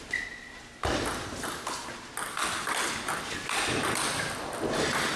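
Table tennis rally: the ball clicks sharply off bats and table in quick alternation, about two to three hits a second, with a hall echo. A short squeak is heard just before the rally begins.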